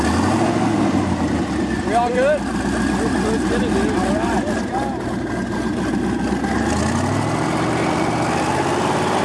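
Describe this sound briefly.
A 900-horsepower custom airboat engine starts suddenly and runs loud and steady, driving its spinning caged propeller, while it warms up. Its pitch shifts a few times.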